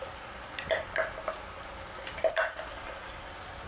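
Wooden spoon knocking and scraping against a clear container as tomatoes are scraped out into a pot: a few short knocks, a pair about a second in and a cluster of three about two and a half seconds in.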